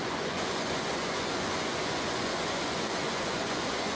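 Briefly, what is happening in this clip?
Waterfall cascading down a broad sloping rock face: a steady rush of water.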